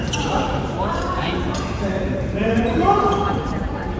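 Indistinct voices of players talking in a large echoing sports hall, with a few sharp taps among them.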